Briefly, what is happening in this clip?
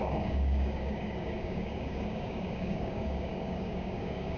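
Running noise inside a passenger coach of a TRAXX-hauled Intercity train: a steady rumble of wheels on rail.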